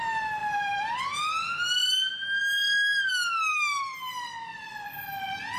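British police car siren on a slow wail. The pitch falls for about a second, climbs for two seconds, sinks again for two and a half, then starts climbing once more near the end.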